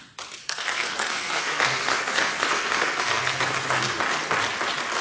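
Audience applauding: a few scattered claps, quickly building into dense, steady applause that begins to thin out near the end.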